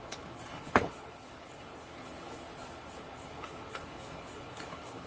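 Tongue-and-groove pliers gripping and prying at a connector strip on a circuit board backplane: one sharp snap about half a second in, then a few faint ticks and clicks. The connector is stubborn and resists being stripped from its pins.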